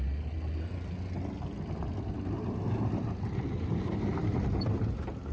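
Car engine running under load, a steady low drone with rough noise over it, as a car stuck with one wheel off the ground struggles for grip.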